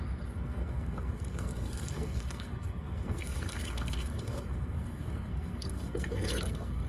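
Liquid compost tea poured from a plastic jug onto the potting soil of a bucket-grown tomato plant, trickling and dripping with small splashes, mostly in the middle of the stretch. A steady low hum runs underneath.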